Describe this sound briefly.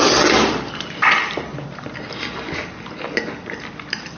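Eating sounds of a man biting and chewing a soft braised pork elbow held in his hands, with the chewing and mouth noises coming in irregular bursts. Now and then there are small clinks of dishes.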